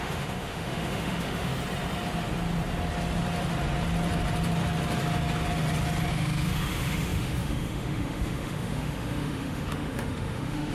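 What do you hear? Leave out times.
Steady motor-traffic noise with a low rumble.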